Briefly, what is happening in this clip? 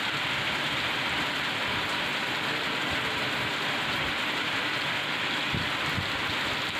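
Heavy rain falling steadily on wet ground and puddles, an even, unbroken wash of noise.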